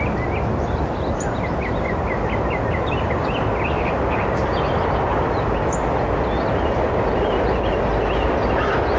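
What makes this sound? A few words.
bird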